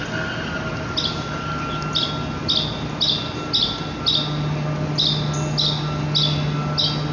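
Juvenile downy woodpecker calling: short, high chirps repeated about twice a second, the chatter of a fledgling.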